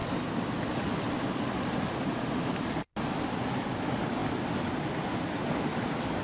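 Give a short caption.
Stream water rushing and splashing over rocks and small cascades, a steady rush.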